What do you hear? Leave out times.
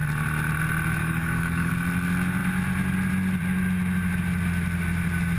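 Motorcycle engine heard from onboard at speed, running hard through a series of corners.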